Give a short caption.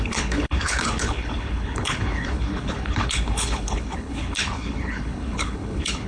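Close-up eating sounds: a mouth chewing crunchy food, with irregular crisp crunches and clicks.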